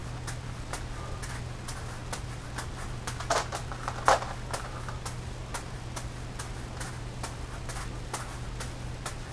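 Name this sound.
puzzle cube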